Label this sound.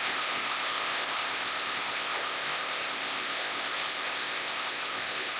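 rain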